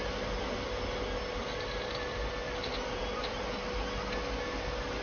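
Desktop 3D printer printing: a steady mechanical hum with a whine held on one pitch, and faint short ticks now and then.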